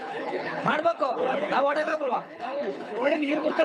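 Speech: several people talking in a crowd, with chatter around a man speaking into a handheld microphone.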